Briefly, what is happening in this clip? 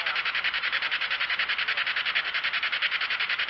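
SB7 spirit box sweeping through radio frequencies.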